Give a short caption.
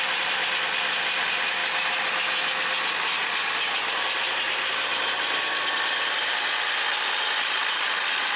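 International Harvester Farmall 706 tractor's engine running steadily at an even speed.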